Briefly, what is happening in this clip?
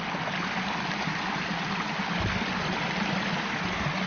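A small stream splashing and trickling steadily down over stones.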